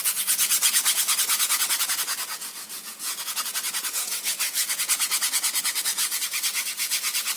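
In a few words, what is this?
paintbrush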